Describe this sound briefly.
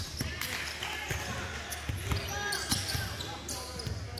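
Basketball bouncing on a hardwood gym floor during play, with a few short squeaks and players' and onlookers' voices echoing through the large hall.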